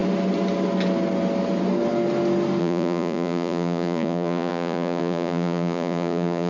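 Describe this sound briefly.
Liebherr crane's engine and hydraulics running steadily, heard from inside the operator's cab while lifting a 50,000 lb steel coil. The drone's tones step up and down a few times as the controls are worked.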